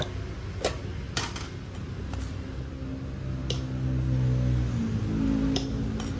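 Metal spoon clinking against an enamel mug and a steel bowl while scooping minced meat filling, a series of sharp, irregular clicks over a steady low background hum that swells in the middle.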